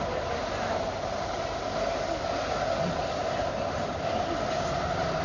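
Tyne and Wear Metro Class 599 Metrocar running along the line, heard from inside the passenger car: a steady rumble of wheels on rail with a constant hum.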